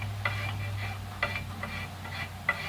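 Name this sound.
knife scraping wood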